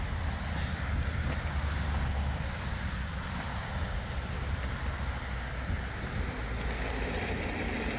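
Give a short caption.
Wind rumbling on the microphone while a firework fuse burns, with a single sharp click early on.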